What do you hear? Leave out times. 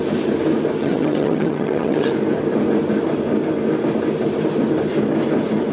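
Electric potter's wheel running steadily with an even motor hum, while a wooden tool scrapes at the base of a wet-clay mug on the spinning wheelhead, trimming it level.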